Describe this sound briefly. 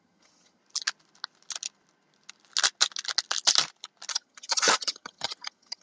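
Trading-card pack wrappers crinkling and tearing as packs are opened by hand.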